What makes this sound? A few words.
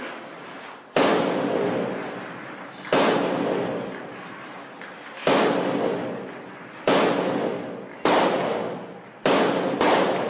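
gunfire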